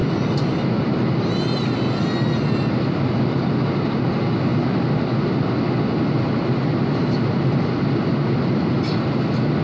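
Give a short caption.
Steady rushing hum inside the cabin of a Boeing 737-800 descending on approach to land: its CFM56-7B engines and the airflow past the fuselage, holding an even level throughout.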